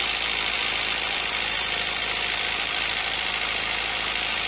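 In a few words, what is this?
car engine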